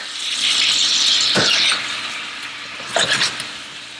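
Shrimp sizzling in oil in a hot stainless skillet as they are stirred around. The sizzle is strongest in the first two seconds and then fades, with a knock at the start, another about one and a half seconds in, and a few quick clicks against the pan around three seconds in.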